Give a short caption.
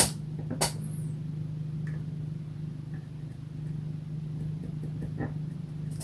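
Painting supplies being handled on a desk.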